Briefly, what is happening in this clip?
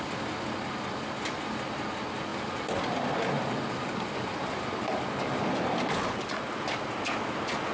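Outdoor street ambience.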